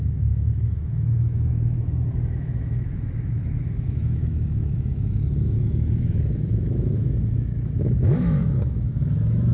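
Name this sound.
motorcycle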